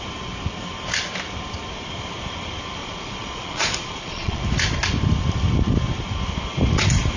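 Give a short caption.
Toy BB gun firing single shots, each a sharp snap, about a dozen at irregular intervals, some in quick pairs. A low rumble runs underneath at times.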